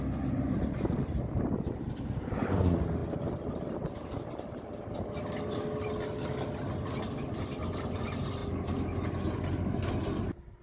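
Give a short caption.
Farm tractor's engine running steadily as it tows a trailer, heard from close behind.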